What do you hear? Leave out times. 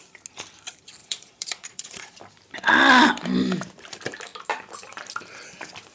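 Small plastic Maaza bottles handled and their caps twisted off, with scattered clicks and crackles of plastic, while two people gulp the mango drink.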